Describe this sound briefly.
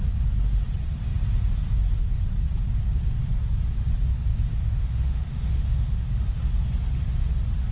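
Steady, loud low rumble of a ferry under way, its engines and propellers churning a wake at the stern, mixed with wind buffeting the microphone.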